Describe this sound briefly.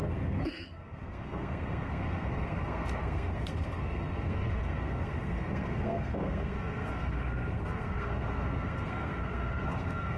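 Keisei Skyliner train running at speed, heard inside the carriage.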